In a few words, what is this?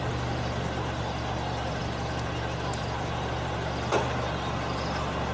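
vehicle engine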